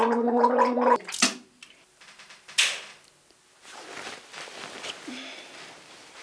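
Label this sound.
gargling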